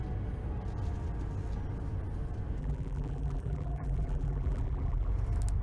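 Heavy truck's engine running with a steady low rumble on a steep descent; the rumble grows louder about four seconds in.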